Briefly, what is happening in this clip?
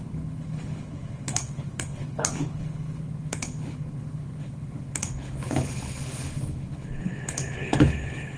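Typing on a computer keyboard: scattered key clicks while a file name is entered, over a faint steady low hum.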